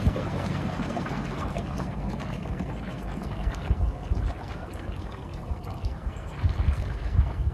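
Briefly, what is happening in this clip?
Water lapping and trickling from a small kayak's wake as it moves under a trolling motor.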